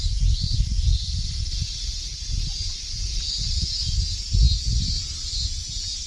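Dense chorus of cicadas singing in the trees: a steady high shrill with a slight pulsing. Under it an uneven low rumble on the microphone swells about halfway through and again near the end.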